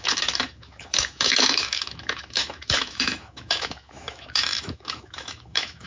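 Pennies clinking and the plastic coin-and-knob mechanism of a toy gumball machine rattling as a child works it to release a gumball: irregular clicks, clinks and short rattles throughout.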